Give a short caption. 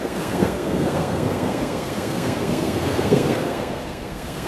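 Ocean surf breaking on a shore, with wind.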